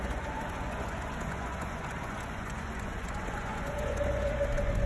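Large stadium crowd applauding and cheering: a dense, even wash of clapping with faint held voices in it, swelling over the last second or so. The applause greets the Fedayn ultras group on their return to the Curva Sud.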